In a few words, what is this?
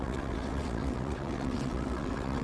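truck engine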